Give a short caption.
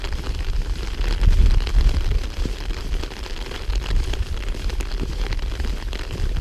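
Wind buffeting the microphone.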